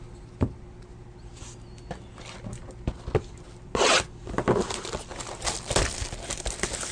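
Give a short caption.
Trading cards and a cardboard hobby box being handled.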